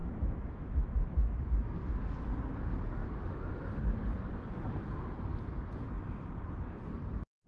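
Steady rumble of road traffic crossing a nearby bridge, with uneven low rumbling underneath. The sound cuts out completely for a moment near the end.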